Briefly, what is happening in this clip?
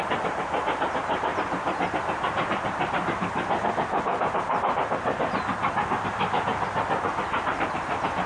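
Steam locomotive 70013 Oliver Cromwell, a two-cylinder BR Standard 'Britannia' Pacific, working hard up the steep Beattock incline with a loaded train. Its exhaust beats come in a rapid, even rhythm that swells louder a few times, over the constant roar of motorway traffic.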